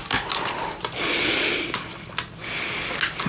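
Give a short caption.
Light plastic clicks and soft sliding rubs from the parts of a laptop LCD panel being pried apart by hand, its thin backlight film sheets shifting against the plastic frame. The clicks come singly and irregularly, with short stretches of rubbing between them.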